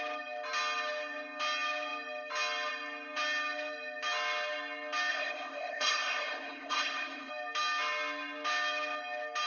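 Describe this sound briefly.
Several church bells ringing together up close in the belfry. A steady, even run of overlapping strokes, with the bells' deep hum carrying on between them.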